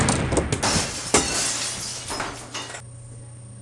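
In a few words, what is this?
glass breaking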